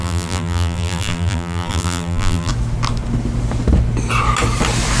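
Scattered light clicks and taps of shrink-wrapped cardboard trading-card boxes being handled and moved off a table, with a soft thump about four seconds in. A steady low hum runs underneath.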